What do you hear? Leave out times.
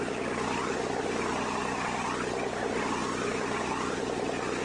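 Boat engine running steadily under the rush of churned water in the wake.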